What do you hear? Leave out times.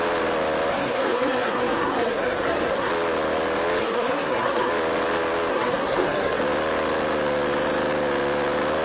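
Small two-stroke petrol engine of a 1/5-scale RC buggy, fitted with a finned MRCP cylinder head, idling loudly.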